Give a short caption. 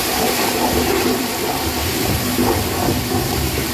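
Chopped spring onion and onion sizzling steadily as they fry in oil in an aluminium pot, the hiss easing slightly over time. A stirring spoon knocks lightly against the pot a few times.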